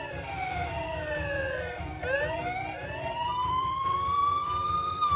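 Emergency-vehicle siren in a slow wail: the pitch falls steadily for about two and a half seconds, then climbs back up for about three.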